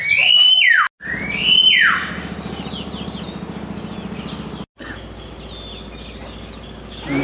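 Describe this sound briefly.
Birds chirping and tweeting around a rural yard.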